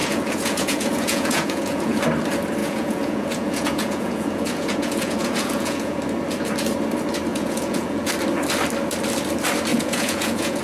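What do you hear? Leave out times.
Boerboel puppies scrambling about on newspaper.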